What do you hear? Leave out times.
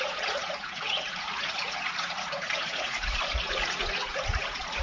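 Water draining steadily from a pool into an unclogged culvert pipe, a continuous trickling flow.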